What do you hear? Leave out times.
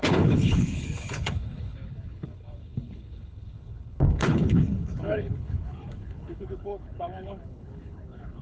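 An M119 105 mm towed howitzer firing.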